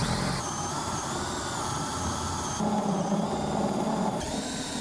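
Cordless drill spinning a rib-cutting hole saw through the wall of a ribbed plastic tank riser, running steadily with a whine whose tone shifts a few times as it cuts.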